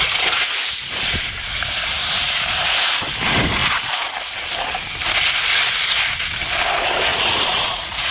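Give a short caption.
RVL8 Blunt XL skiboards hissing and scraping over groomed snow through a run of carved turns, with wind rushing over the pole-mounted camera's microphone; the noise swells and dips with each turn.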